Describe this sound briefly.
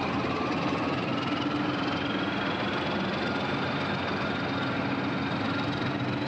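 British Rail Class 14 diesel-hydraulic shunter D9531 under power as it pulls away along the line.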